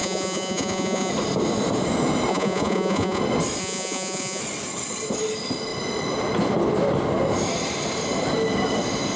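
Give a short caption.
LNER Azuma (Hitachi Class 800-series) train pulling slowly into a curved platform: the rumble of the passing carriages is laced with a high wheel squeal that swells and fades as the flanges grind on the curved rail, with a few sharp clicks.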